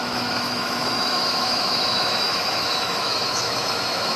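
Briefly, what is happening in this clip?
Canedy-Otto drill press running at 60 Hz on its 3 horsepower three-phase motor, fed by a Huanyang variable frequency drive: a steady running hum of the motor and belt drive, with a steady high-pitched whine over it.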